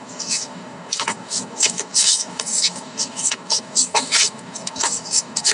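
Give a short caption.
Yarn strands being pulled out of and snapped into the notches of a cardboard braiding wheel: irregular light clicks and short scratchy rustles of fingers and yarn on cardboard, over a faint steady hum.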